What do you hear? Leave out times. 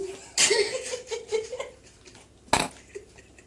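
A person laughing in breathy giggles.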